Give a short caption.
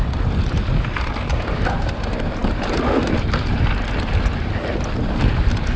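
Mountain bike riding a dirt trail: wind buffeting the GoPro's microphone over the rolling tyres, with frequent short clatters as the bike rattles over bumps.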